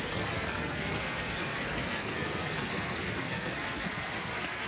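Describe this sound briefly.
Heavy, steady downpour of rain.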